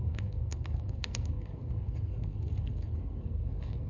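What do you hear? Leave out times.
A hamster gnawing and crunching crisp dried food: small, sharp, irregular clicks, some single and some in quick clusters, over steady low background noise.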